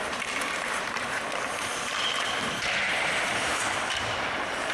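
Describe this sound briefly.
Ice hockey practice: skate blades scraping and carving the ice.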